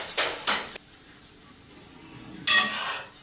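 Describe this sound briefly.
Dishes and cutlery clattering as they are handled.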